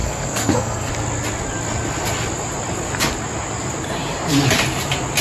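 Steady background chirring of crickets, with a few light knocks near the end as a stack of round metal drying trays is handled and set down.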